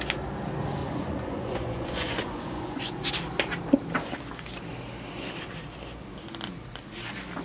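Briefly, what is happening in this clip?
Pages of a century-old hardcover book being turned by hand: faint, scattered paper rustles and crisp flicks.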